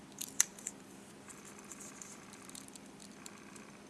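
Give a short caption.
Light ticks and soft rustling of cotton tatting thread sliding through the fingers and over a tatting shuttle as double stitches are formed.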